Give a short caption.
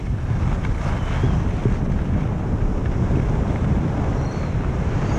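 Wind rushing over the microphone of a camera moving fast downhill on a ski slope: a steady, loud, low rumbling buffet, with the hiss of snow under the rider carrying it.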